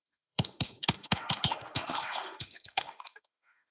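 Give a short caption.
Rapid clicking and scratching from working the computer's drawing input while the handwritten notes on screen are erased.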